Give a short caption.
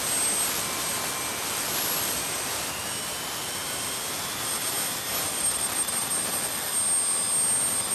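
Homemade gas turbine jet engine running loud, a jet roar with a high turbine whine on top.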